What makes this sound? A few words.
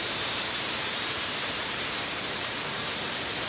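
angle grinder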